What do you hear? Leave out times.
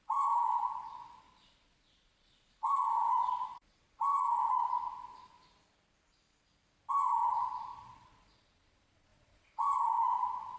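Zebra dove (perkutut) cooing.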